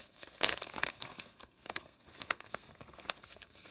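Clear plastic packaging of a cross-stitch kit crinkling as it is handled and turned over, in irregular crackles with a louder rustle about half a second in.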